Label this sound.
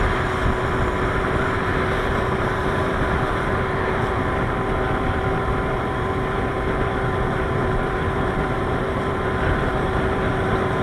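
motorcycle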